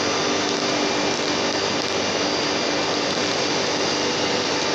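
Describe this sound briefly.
Steady drone of industrial plant machinery: an even rushing noise with a low hum under it, unchanging throughout.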